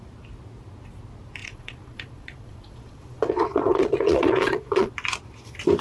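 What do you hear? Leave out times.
Hard plastic clicks, taps and rubbing as a PVC figure's parts are handled against a clear plastic blister tray.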